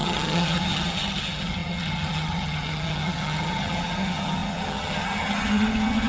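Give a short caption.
Kawasaki Z750 inline-four engine heard from on board while riding, over a steady low wind rumble on the microphone.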